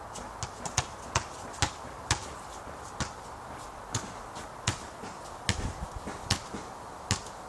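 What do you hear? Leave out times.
A basketball dropping through the net with a short swish.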